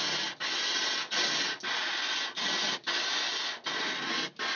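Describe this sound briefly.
Water jet from a hose spray nozzle hissing against a screen-printing mesh, washing out the emulsion to clear the stencil.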